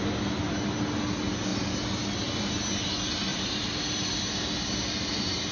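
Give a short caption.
Steady machine hum and hiss of a 6 kW fiber laser cutting machine and its laser source running.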